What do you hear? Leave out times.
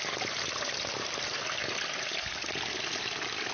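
Water gushing steadily out of a borewell's steel casing and splashing onto the stones around it, with no pump running: the bore is flowing on its own.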